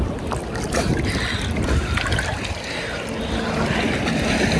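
Seawater sloshing and lapping right against a phone's microphone held at the surface, with a low rumble and small splashy clicks.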